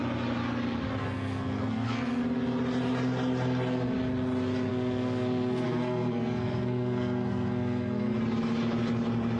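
Propeller engines of two light aircraft flying in close formation, a steady drone whose pitch wavers slightly up and down.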